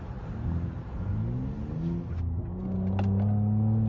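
Muffler-deleted 3.5-liter V6 of a 2013 Ford Explorer, heard from inside the cabin, pulling under throttle from low revs: its exhaust drone rises in pitch, dips once past the middle, then climbs again and is loudest near the end.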